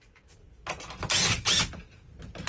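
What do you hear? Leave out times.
Cordless drill/driver with a socket running nuts down onto the studs of an air-conditioner mounting plate in short bursts, several times over, with pauses between.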